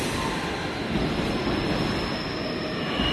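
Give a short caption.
Loaded container wagons of a freight train rolling steadily past, with a constant rumble of wheels on rail.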